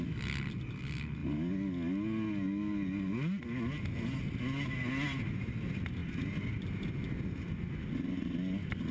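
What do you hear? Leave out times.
Two-stroke Kawasaki KX motocross bike heard from a helmet-mounted camera, its engine revving up and down repeatedly as the throttle is worked through the gears, with wind rush over the helmet.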